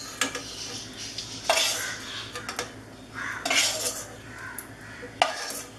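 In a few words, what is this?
spoon and pan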